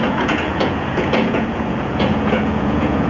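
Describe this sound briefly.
Loaded diesel logging trucks passing on a highway.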